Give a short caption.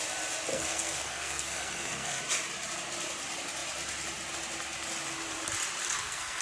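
N-gauge model trains running on the layout's track: a steady, fine rattling clatter of small wheels over the rail joints and points.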